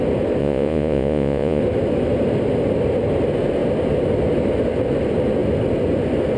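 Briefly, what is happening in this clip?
Motor glider's propeller engine running steadily, heard loud from inside the cockpit.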